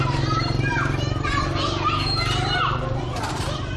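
Children calling out and shouting as they play, their high voices rising and falling in short bursts, over a steady low engine hum.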